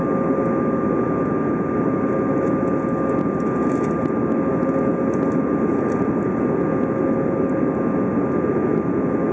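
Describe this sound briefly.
Steady cabin roar of an Airbus A320 in flight, engine and airflow noise heard from a window seat over the wing. A steady high whine runs through it.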